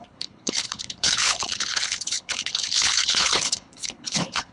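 Foil wrapper of a 2017 Bowman Chrome baseball card pack being crinkled and torn open by hand, in uneven crackling bursts, loudest about a second in and again about three seconds in.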